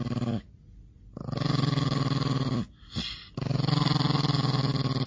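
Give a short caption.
Small Chihuahua growling in three long, steady growls with short pauses between them, lips curled back: a warning growl at an orange held up to its face.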